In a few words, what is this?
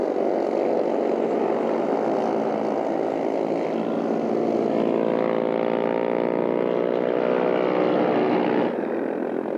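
motorcycle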